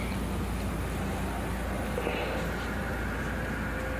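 A steady, unbroken grinding noise of unknown origin in a house room, with faint thin whines over it that change about halfway through.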